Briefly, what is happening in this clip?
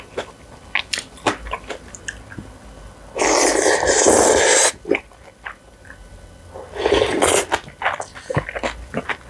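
Close-miked eating sounds: steady chewing with many short, wet mouth clicks and smacks. There are three louder, longer slurps.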